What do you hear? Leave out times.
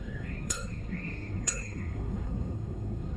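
Metal spoon stirring dry flour in a glass bowl, scraping and knocking against the glass with several sharp clinks.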